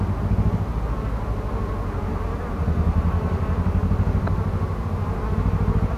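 Honeybees buzzing steadily at the hive entrances as foragers fly in and out and crowd the landing boards.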